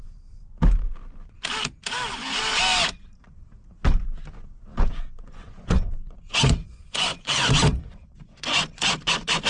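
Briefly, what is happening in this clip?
Power drill driving screws into a piece of wood.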